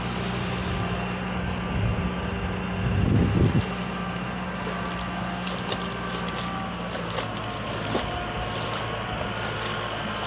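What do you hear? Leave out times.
Kubota M6040 SU tractor's four-cylinder diesel engine running steadily under load as it drags an implement through a flooded rice paddy.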